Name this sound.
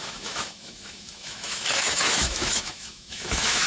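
fabric rustling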